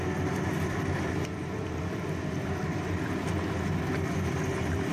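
Chicken and potato curry boiling hard in a frying pan just after warm water was added, a steady bubbling and sizzling over a continuous low hum.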